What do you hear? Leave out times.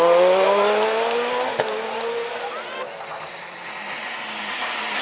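Rally car engine at high revs, its pitch falling and climbing several times as it brakes, shifts down and accelerates through a corner.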